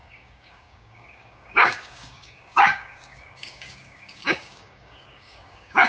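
An American pit bull terrier barking: five sharp single barks, starting about one and a half seconds in and coming irregularly, with the last two in quick succession near the end.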